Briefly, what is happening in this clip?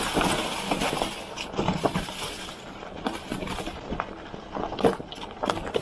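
Fat 4-inch tyres of an electric bike rolling over a carpet of dry fallen leaves, crunching and rustling.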